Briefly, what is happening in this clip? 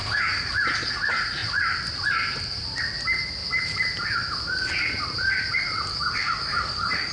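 Forest streamside ambience: a steady high-pitched insect drone, birds calling in rapid repeated runs, and water splashing at times as someone wades and grabs in the shallow stream.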